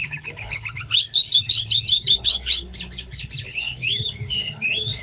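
Oriental magpie-robin singing: a fast run of rapid repeated chirps, then slower, varied whistled notes.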